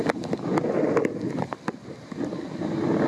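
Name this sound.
wind and waves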